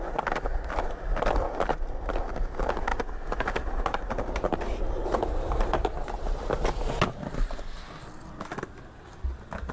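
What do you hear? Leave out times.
Skateboard wheels rolling over concrete, a continuous grinding rumble, with sharp clacks of the board hitting the ground now and then.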